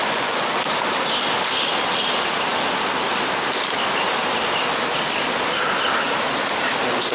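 Outdoor ambience in a garden: a steady high hiss with a few faint chirps and occasional light clicks.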